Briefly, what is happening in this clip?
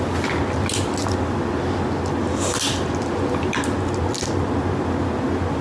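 Crab leg shells being cracked and pulled apart by hand, with close-up chewing: a few short, sharp cracks and clicks.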